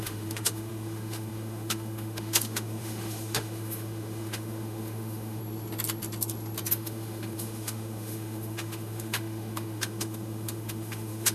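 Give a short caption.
Scattered light clicks and ticks of a Lenovo B570 laptop's replacement LCD panel and plastic lid being handled and fitted together, over a steady low hum.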